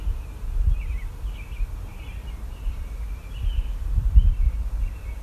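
Small birds chirping repeatedly in short calls over a low, uneven rumble that swells about four seconds in.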